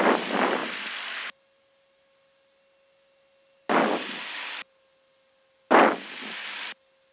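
Cessna 172 headset intercom: three short bursts of hiss, each opening with a louder puff and then cutting off sharply as the voice-activated squelch opens and shuts, over a faint steady hum.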